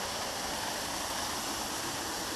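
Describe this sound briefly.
Small waterfall pouring down a rock face onto boulders: a steady rush of falling water.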